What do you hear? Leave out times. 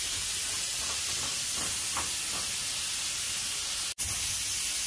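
Aluminium stovetop pressure cooker hissing loudly and steadily as steam escapes from its weight valve while it cooks under pressure.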